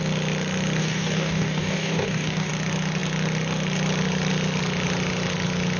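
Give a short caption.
Small garden pulling tractor's engine running steadily under load as it drags a weight-transfer pulling sled.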